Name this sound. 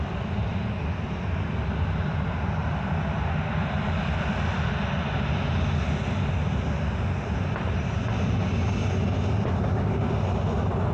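jet airliner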